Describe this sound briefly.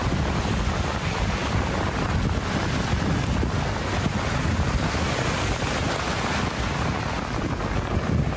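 Strong wind buffeting the microphone, a loud, steady rumble over waves washing and breaking against the rocks.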